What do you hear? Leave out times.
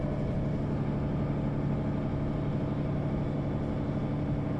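Diesel engine of a Mercedes-Benz O 530 G Citaro articulated bus running steadily with a low hum that holds one pitch throughout, as when the bus stands idling.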